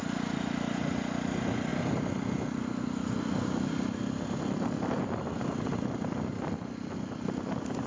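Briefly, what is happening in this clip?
Jawa 42's single-cylinder engine running steadily under way, heard from the rider's seat over a steady rushing noise.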